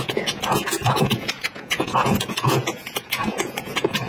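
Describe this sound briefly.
Close-miked eating: a man chewing dumplings with open-mouthed, wet smacking and many quick irregular mouth clicks.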